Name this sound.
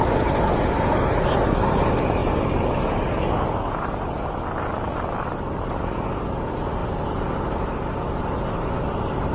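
wind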